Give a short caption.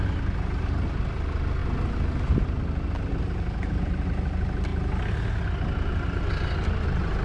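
Off-road vehicle engines working in low gear on a dirt trail.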